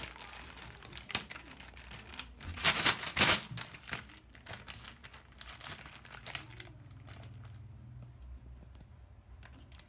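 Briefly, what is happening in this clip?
Plastic bags of glass aquarium gems crinkling as they are handled, with scattered clicks and three louder bursts of rustling.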